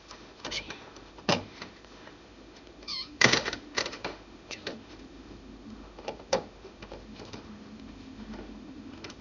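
Scattered clicks, taps and knocks of hands working front-panel connector wires and cables inside a metal PC case, the loudest knock about a third of the way in.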